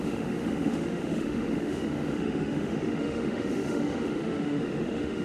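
New York City Subway 7 train car running at speed through a tunnel, heard from inside the car: a steady, even noise of wheels on rail, with no squeals or knocks standing out.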